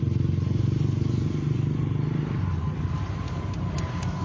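A motor vehicle engine running close by, a low pulsing rumble that eases off about halfway through. A few faint high clicks near the end.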